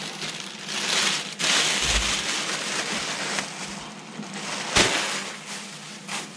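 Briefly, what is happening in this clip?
Clear plastic bag crinkling and rustling as it is peeled off a balsa RC airplane fuselage, with scattered sharp clicks and knocks.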